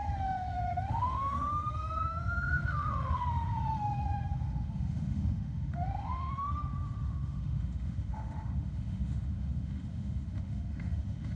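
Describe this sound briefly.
Vehicle siren wailing up and down in pitch.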